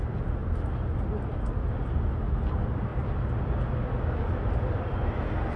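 Steady low rumble of city street traffic, with a faint engine hum joining in near the end as a vehicle approaches.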